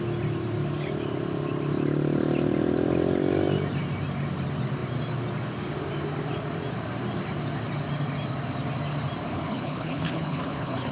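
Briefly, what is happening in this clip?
Rubber-tyred automated metro train pulling away and running along an elevated guideway.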